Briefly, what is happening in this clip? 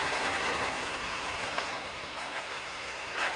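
Freight train of autorack cars rolling past close by: the steady rumble and rattle of steel wheels on rail.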